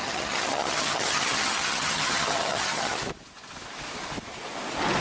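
Wind buffeting the microphone over the rush of water past the hull of a Bavaria 34 sailing yacht reaching at speed through choppy waves. The wind noise cuts out suddenly for about a second a little past halfway, then builds back.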